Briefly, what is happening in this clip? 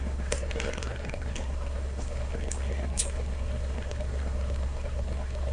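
Steady low mechanical hum, with a few faint clicks and crackles over it; three sharper clicks.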